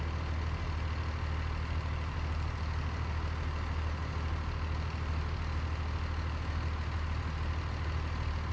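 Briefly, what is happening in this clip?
City street traffic.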